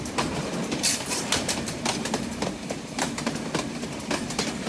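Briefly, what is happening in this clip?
Diesel locomotive running along the track, heard from the cab: a steady engine drone, with the wheels clicking and clattering over the rail joints.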